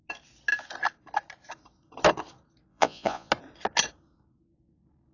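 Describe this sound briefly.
Kitchen dishes and utensils clattering.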